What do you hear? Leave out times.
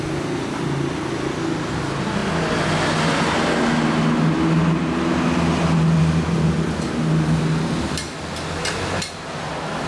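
Food sizzling and bubbling in a steaming wok over a charcoal brazier, with a metal spatula scraping and clanking against the wok in quick runs of clicks, over a low steady hum.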